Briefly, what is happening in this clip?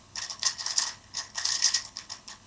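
A magnetic 3x3 speed cube (MF3RS M 2020) turned fast in a speedsolve: quick bursts of plastic clicking layer turns with short pauses between them.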